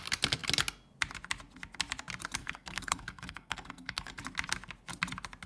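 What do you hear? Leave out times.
Typing on a Corsair K100 RGB gaming keyboard with OPX optical linear switches: a rapid stream of key presses, broken by a few brief pauses.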